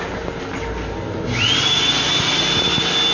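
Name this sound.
faucet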